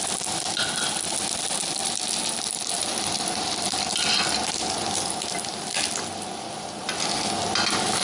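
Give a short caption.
Egg omelette frying in hot oil in a wok: a steady sizzle.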